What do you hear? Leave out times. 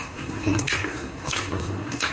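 A person chewing and biting food close to the microphone.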